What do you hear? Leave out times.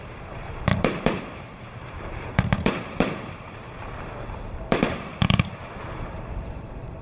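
A 25-shot, 30 mm consumer firework battery (cake) firing its red peony shells.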